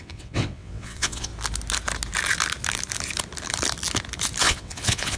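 Foil wrapper of a Pokémon trading-card booster pack crinkling and crackling as it is handled in the hands, fainter for the first second and then busy with sharp crinkles.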